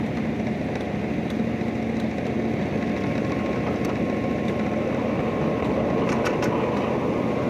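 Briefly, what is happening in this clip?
Small passenger train running along its track, heard from aboard a car: a steady rumble of wheels on rails.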